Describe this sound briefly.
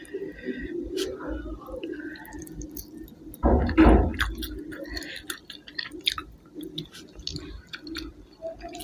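Close-miked mukbang eating sounds: chewing and wet mouth clicks as rice and fish curry are eaten by hand, with the squish of fingers working the rice.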